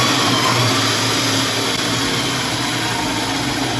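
Stock 24 V brushed electric motor of a Razor Ground Force go kart running steadily at speed, spinning the rear drive unloaded on a stand. It is over-volted on a 52 V battery through a 36 V controller.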